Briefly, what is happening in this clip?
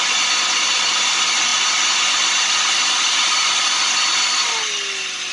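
Zelmer 919.0 washing vacuum cleaner's suction motor running steadily without cutting out, now that its faulty power switch has been replaced.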